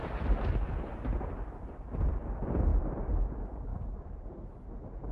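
A loud, low rumble that sets in suddenly just before and slowly dies away, with surges about a second and about two and a half seconds in.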